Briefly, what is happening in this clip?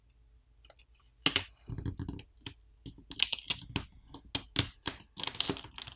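Small sharp clicks and crackling from a smartphone's flex cable being unclipped from its board connector and peeled off the adhesive on the phone's midframe.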